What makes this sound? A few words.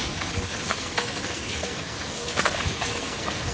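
background noise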